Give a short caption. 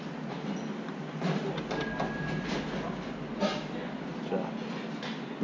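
Busy professional kitchen background.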